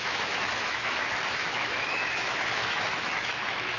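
Studio audience applauding steadily at the end of a comedy sketch.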